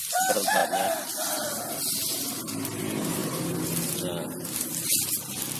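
A rooster crowing once, a long call drawn out over several seconds, over the light patter of triple superphosphate (TSP) fertilizer granules being sprinkled onto dry leaves and soil.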